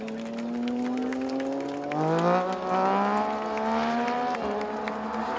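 Moto2 race bike's Triumph 765 cc three-cylinder engine accelerating away. Its pitch climbs steadily, then rises more quickly about two seconds in, and drops suddenly about four and a half seconds in.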